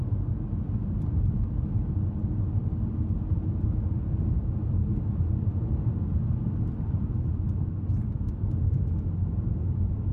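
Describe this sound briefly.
A car's engine and tyres make a steady low rumble, heard from inside the cabin while it drives along at speed.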